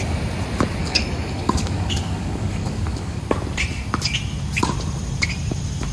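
Footsteps and light taps on a tennis court between points, scattered and irregular, the loudest about four and a half seconds in.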